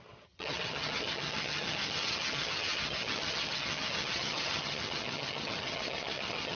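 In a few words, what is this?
boat engine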